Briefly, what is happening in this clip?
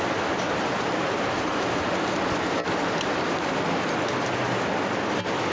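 A steady rushing noise with no speech, broken by a few faint sharp clicks.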